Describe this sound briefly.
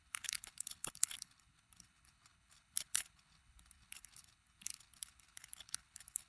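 Small campfire of twigs crackling.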